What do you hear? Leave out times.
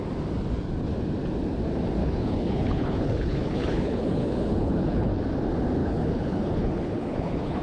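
Ocean surf breaking and washing up the sand in a steady rush of water, with wind rumbling on the microphone.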